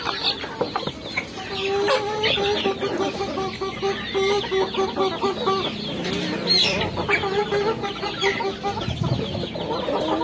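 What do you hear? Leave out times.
A flock of chickens feeding, clucking and peeping continuously.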